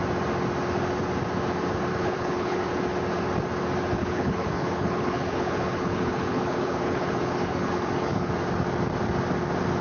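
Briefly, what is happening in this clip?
Thai longtail boat's engine running steadily under way, a constant unchanging drone.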